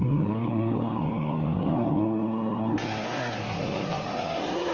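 Jeep CJ engine revving hard under load while climbing a steep dirt hill, its pitch rising at the start and then wavering as it bogs and picks up. About two and a half seconds in, a rushing hiss joins as the spinning tyres throw dirt close by.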